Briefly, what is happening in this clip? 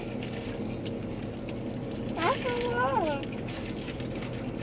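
Steady hum inside a car with the engine running, with small clicks of a fork and chewing.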